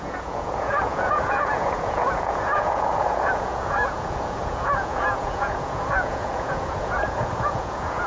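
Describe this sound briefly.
A flock of geese flying over and honking.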